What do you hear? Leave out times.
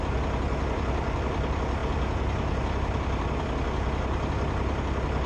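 Semi truck's diesel engine idling steadily.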